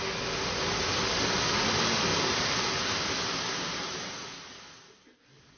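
A steady rushing hiss that swells, then fades away smoothly about four to five seconds in.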